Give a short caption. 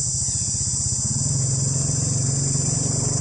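Steady, high-pitched drone of an insect chorus, several even tones held without a break.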